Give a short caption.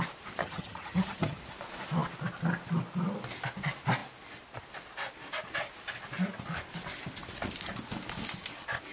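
Cavalier King Charles Spaniel puppy play-growling in short, irregular bursts while tugging and worrying at a sock, with scuffling and rustling mixed in.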